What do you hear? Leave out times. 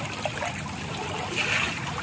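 Shallow water trickling steadily, with a few short splashes and knocks scattered through.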